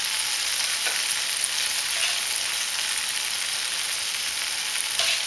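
Floured sea bass fillets sizzling steadily in hot oil and white wine in a frying pan. There are two light clinks of a serving spoon against a pan, about a second in and near the end.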